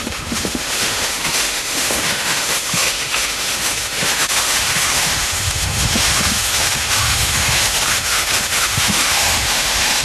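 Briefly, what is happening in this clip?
Hands rubbing dry flour onto whole raw chickens in a metal tray: a steady rustling hiss, with a few sharp knocks now and then.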